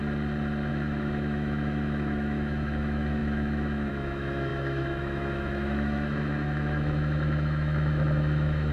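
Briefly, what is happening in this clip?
Outboard jet motor pushing an inflatable boat along at speed, running steadily.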